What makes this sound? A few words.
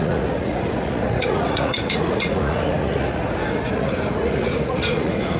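dishes clinking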